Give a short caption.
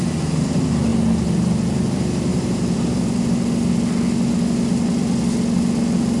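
Singapore MRT electric train heard from inside the carriage by the doors, running with a steady hum as it comes into a station and stops.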